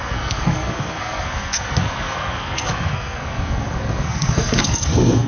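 A toddler sliding down a plastic playground slide: a steady low rubbing rumble with a few light clicks, a little louder near the end.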